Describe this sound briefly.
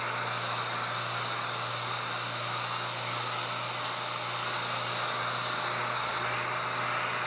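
3M 6-inch random orbital air sander running steadily while sanding a solid surface countertop: a continuous air hiss and pad scrubbing over a steady hum.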